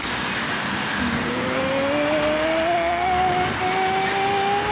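A motor vehicle accelerating, its engine note rising steadily in pitch for about four seconds, over a steady background hum.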